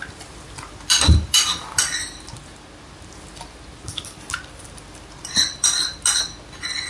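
A metal spoon clinking against a dish and against a dog's teeth as the dog is hand-fed from it. The clinks come in two short clusters, about half a second in and again about five and a half seconds in, with a dull thump in the first.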